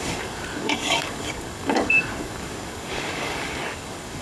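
Gas pump nozzle handled at a fuel pump and put into a motorcycle's filler: a few sharp clicks and knocks, the loudest about two seconds in, with a short high beep just after it, then a soft hiss.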